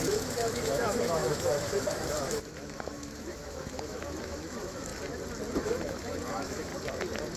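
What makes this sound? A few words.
rain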